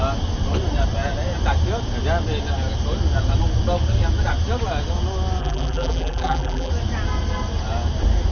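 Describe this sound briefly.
Cabin noise of a coach bus running at highway speed.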